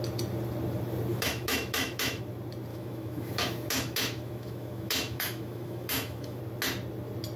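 Hammer tapping a screwdriver set in the slot of a motorcycle's exhaust pipe ring nut, knocking the threaded ring round to loosen it where it screws into the cylinder: about a dozen sharp metal-on-metal taps, mostly in quick pairs and threes.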